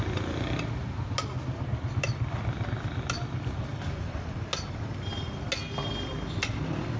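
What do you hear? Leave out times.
Steady rumble of street traffic and voices, with scattered sharp clicks and knocks from a butcher's knife working a beef carcass and striking a wooden chopping block.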